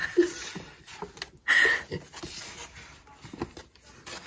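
Postcards and a kraft-paper accordion file folder being handled: light paper rustling and small taps. There is a sharp thump just after the start and a short papery slide about one and a half seconds in.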